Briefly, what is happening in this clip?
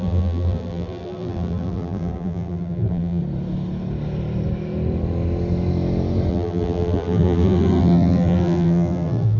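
Small race car's single-cylinder Briggs & Stratton Animal engine running practice laps, its pitch rising and falling over and over as it speeds up and slows.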